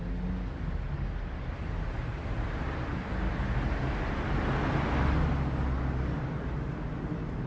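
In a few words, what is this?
traffic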